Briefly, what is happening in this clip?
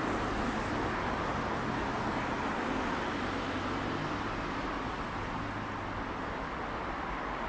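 Road traffic: a motor vehicle passing close by.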